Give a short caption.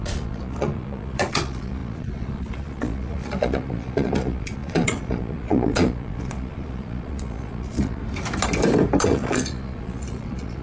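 Painted sheet-metal mounting plates and brackets being handled and set down on a table: irregular clinks and clatters.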